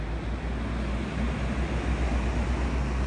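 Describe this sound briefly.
Compressed-natural-gas city buses pulling away and passing close by.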